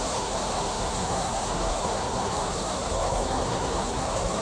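Steady rushing noise of wind on the microphone, with the distant sound of a train approaching.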